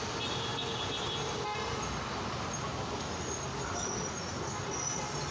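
Alexandria Raml-line tram approaching the stop over steady street traffic noise, with a horn sounding for about two seconds near the start.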